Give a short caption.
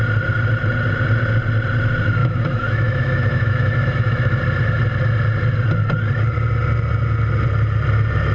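Triumph Thunderbird Storm's parallel-twin engine running steadily under way.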